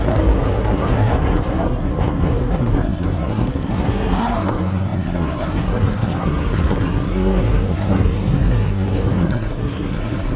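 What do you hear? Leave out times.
Honda PCX scooter riding on a wet road: its single-cylinder engine running under heavy wind noise on the helmet microphone and tyre hiss.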